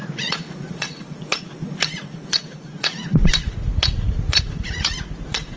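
Machete blade striking a conch shell again and again, a steady run of sharp knocks about two a second, chopping a hole in the shell so the conch can be cut loose from inside.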